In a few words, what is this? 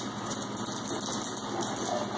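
puppy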